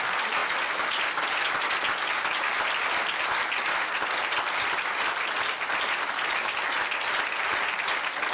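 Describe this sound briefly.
A large audience applauding steadily.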